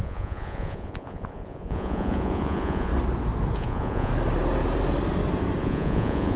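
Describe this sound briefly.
Street traffic.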